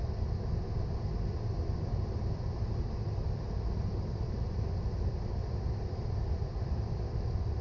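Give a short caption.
Steady flight-deck noise of a Boeing 777 taxiing.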